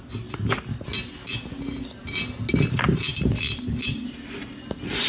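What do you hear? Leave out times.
Small irregular clicks and clinks of a paintbrush tapping and dabbing against a terracotta Chia Pet and its paper plate.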